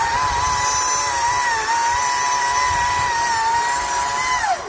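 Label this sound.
chainsaw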